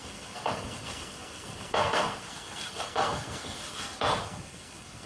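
Chalk tapping and scraping on a blackboard as words are written: about seven short, sharp strokes at irregular intervals, some in quick pairs.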